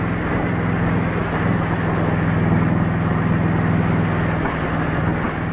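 Indian Scout motorcycle's V-twin engine running at a steady road speed, with wind noise over it.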